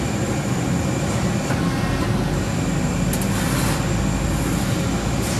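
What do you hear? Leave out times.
Accurpress 7608 hydraulic CNC press brake running with a steady low hum, with a few faint clicks of sheet metal being handled against the tooling.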